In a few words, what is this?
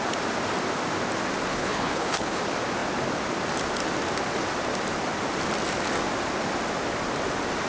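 river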